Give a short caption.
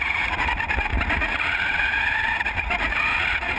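Small electric motor and gears of a toy RC Ferrari car whining, the pitch rising and falling over and over as it speeds up and slows down. Underneath, the wheels rumble over a wooden floor, with a few short knocks.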